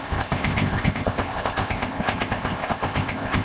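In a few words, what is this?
train wheels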